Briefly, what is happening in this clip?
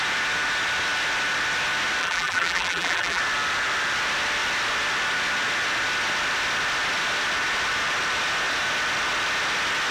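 Electric motor and propeller of a Caipirinha 2 flying-wing FPV plane whining steadily in cruise, heard from the onboard camera over a constant rush of airflow; the pitch dips slightly a few times with throttle changes.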